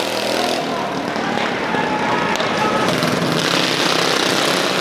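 Small single-cylinder mini bike engines running on a dirt track, first at race speed, then, after about three and a half seconds, a field of mini bikes running at the start line.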